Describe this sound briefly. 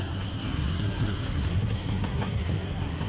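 Norfolk Southern intermodal train's flatcars, loaded with highway trailers, rolling past.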